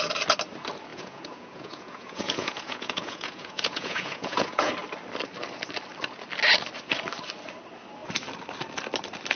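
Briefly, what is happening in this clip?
Close handling noise from nail art brushes being slid into the elastic loops of a fabric brush holder in a kit bag: irregular rustling with many light clicks and knocks.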